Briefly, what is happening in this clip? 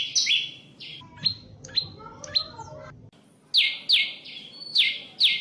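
Common tailorbird singing.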